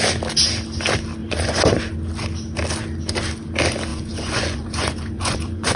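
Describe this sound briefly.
Silicone spatula stirring shredded cabbage, carrot and corn coleslaw in a bowl: a run of crunchy, scraping strokes.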